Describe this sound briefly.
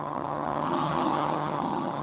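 A motor vehicle passing close by on the bridge's road deck.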